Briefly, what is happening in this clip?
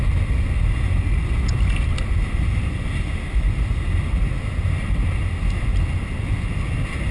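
Wind buffeting an action camera's microphone on a kayak, a steady low rumble.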